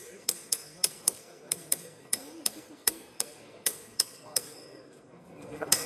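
Quick light metal taps, about three a second, each with a short high ring, struck on a rapping bar set in a wooden casting pattern in a sand mould. They rap the pattern loose from the sand so it can be drawn. The tapping pauses briefly about four seconds in, then resumes.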